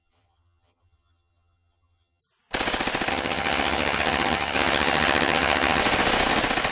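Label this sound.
gunfire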